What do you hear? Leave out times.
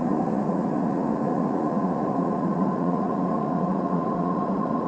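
Steady, dense drone of many held tones, unbroken and without rhythm.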